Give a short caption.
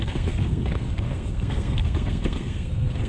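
Mountain bike riding down a dirt singletrack heard from a GoPro on the rider: a constant low rumble of wind and tyres, with steady rattling and knocking from the bike over roots and rocks.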